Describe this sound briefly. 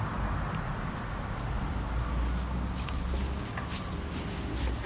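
Outdoor garden ambience: a steady low rumble.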